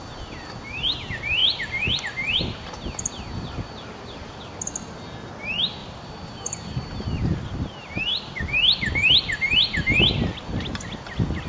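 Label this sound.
bird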